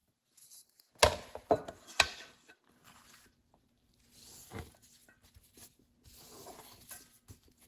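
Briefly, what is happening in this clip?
Scattered knocks and clatters as chopped garlic, ginger and black fungus are tipped and scraped off a plastic cutting board into a stainless-steel bowl of raw spare ribs, with quiet gaps between.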